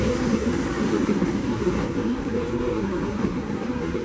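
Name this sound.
commuter train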